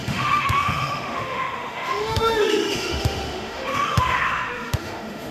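A basketball bouncing on a hard court floor, irregular dribbles and thuds echoing in a large covered hall, with players' distant voices in the background.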